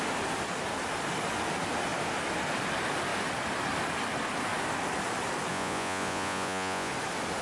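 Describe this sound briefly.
Small cascades of the Pliva River rushing over limestone rocks: a steady, unbroken sound of white water.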